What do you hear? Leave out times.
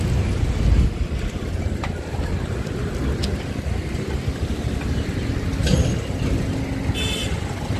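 Road traffic heard from a moving vehicle: a steady low rumble of traffic and road noise.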